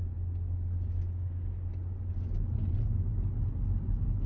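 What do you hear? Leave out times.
Inside the cabin of a Kia Seltos driving at city speed: a steady low engine and road rumble.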